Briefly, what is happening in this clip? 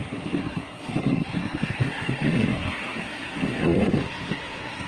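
In-line skate wheels rolling over rough, cracked asphalt, with wind buffeting the microphone in uneven surges.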